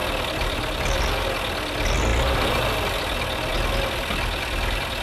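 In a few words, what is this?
tractor engine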